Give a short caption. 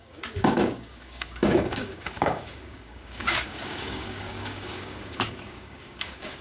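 Clinks and knocks of steel engine parts (pistons, piston pins and connecting rods) being handled, fitted and set down on a sheet-metal workbench.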